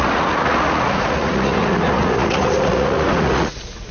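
Steady outdoor street noise with a rumble of traffic, cutting off suddenly near the end.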